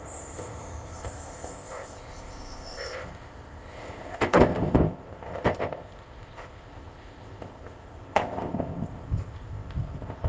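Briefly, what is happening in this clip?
Heavy temporary flooring panels knocking as a crew sets them down onto a raised floor.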